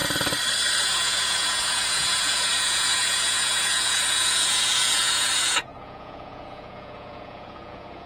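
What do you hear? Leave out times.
Air-powered vacuum brake bleeder running on compressed air at a caliper bleeder screw, drawing brake fluid out during the ABS bleed.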